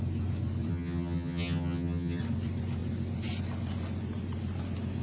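Steady low machinery drone from a squid-jigging ship's deck, its jigging-machine reels turning as squid are hauled in, with short hissing splashes every second or two.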